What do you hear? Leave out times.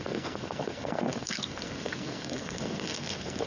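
Close-miked eating of strawberry cream sponge cake: soft chewing and wet mouth sounds, broken by many short sharp clicks and smacks at irregular intervals.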